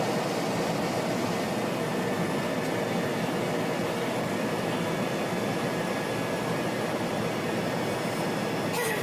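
Cessna 208B Grand Caravan's single turboprop engine and propeller running steadily, heard from inside the cockpit during the landing. A short sharp click about nine seconds in.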